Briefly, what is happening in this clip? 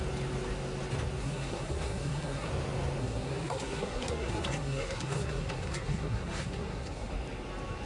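Steady low hum of a large room, with faint, indistinct voices and a few soft clicks.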